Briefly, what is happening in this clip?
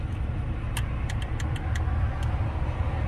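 Steady low rumble of an idling diesel truck engine.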